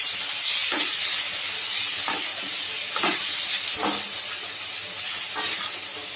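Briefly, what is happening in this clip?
Finely chopped vegetables sautéing in a stainless steel kadai with a steady sizzle.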